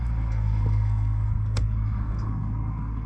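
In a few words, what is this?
engine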